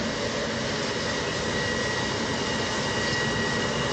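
Approaching E494 electric locomotive hauling a freight train of tank wagons: a steady rumble and hiss with a thin high whine, slowly growing louder.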